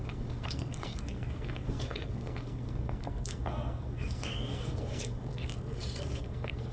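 Close-up chewing and biting of microwave-warmed bandal-tteok, half-moon glutinous rice cakes filled with sweet red bean paste, heard as many short, wet mouth clicks. A steady low hum runs underneath.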